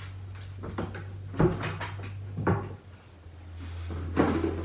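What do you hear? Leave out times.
Kitchen handling sounds.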